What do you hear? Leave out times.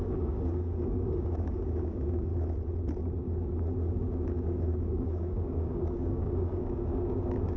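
Steady, loud rumble of wind buffeting and road noise on a bike-mounted action camera's microphone while riding a road bicycle at speed, unchanging throughout, with a few faint ticks.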